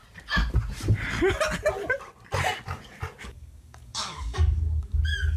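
A dog's noises as a baby hugs and climbs on it, with short pitched calls among scuffling. About two-thirds in a low rumble starts and becomes the loudest sound.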